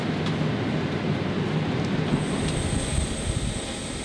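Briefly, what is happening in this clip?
Steady jet airliner noise: a low cabin hum and rumble inside the parked plane.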